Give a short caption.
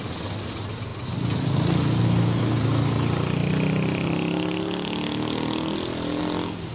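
Isuzu GXZ truck's diesel engine heard from inside the cab, running steadily under road noise.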